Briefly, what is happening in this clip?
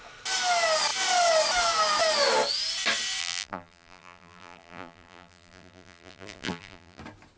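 Woodworking machine and hand-work sounds.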